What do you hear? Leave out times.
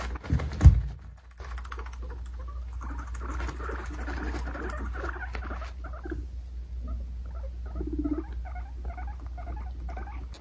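Two guinea pigs making dominance sounds: runs of low rumbling and sharp clicking teeth chattering.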